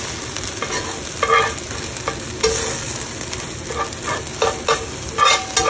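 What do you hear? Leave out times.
Eggs sizzling in a hot skillet while a wire whisk stirs and scrambles them, the whisk tapping and scraping on the pan at irregular intervals.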